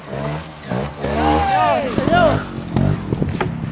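A trial motorcycle engine running low and steady in the river. A voice calls out over it with rising-and-falling shouts around the middle.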